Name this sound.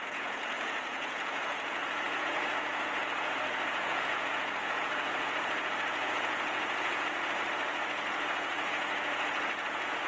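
tractor engine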